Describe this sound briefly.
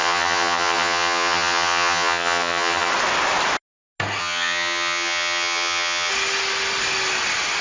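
Heavy rain falling, a steady hiss.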